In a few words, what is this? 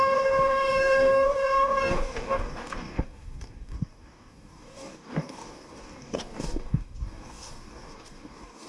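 bike brakes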